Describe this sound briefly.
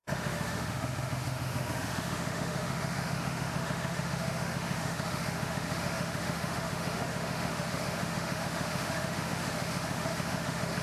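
Fishing trawler's diesel engine running hard at speed, a loud, steady drone with a fast, even throb.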